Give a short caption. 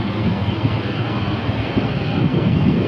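Wind rushing over the microphone with road and traffic noise while riding a motorcycle on a highway.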